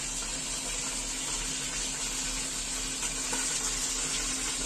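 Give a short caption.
A very large whole fish deep-frying in hot oil in a wok: a steady sizzle with small scattered pops.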